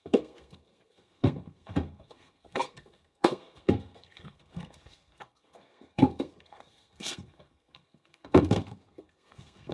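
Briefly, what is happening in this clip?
Split firewood being dropped and stacked on a wooden deck.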